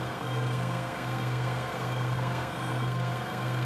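Vacuum OCA lamination machine running, its pump giving a loud low hum that swells and dips evenly about three times every two seconds.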